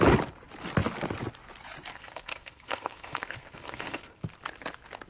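Hands rummaging in a cardboard box of plastic-wrapped packaged food and unfolding a paper letter: a run of short rustles and crinkles, with a louder crackle near the start.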